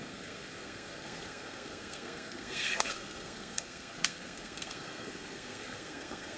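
Creek water flowing, a steady rushing noise. A brief sharper sound about two and a half seconds in and a single click about a second later rise above it.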